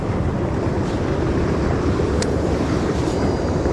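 Wind buffeting the microphone, a steady low rumble, with one sharp click about halfway through.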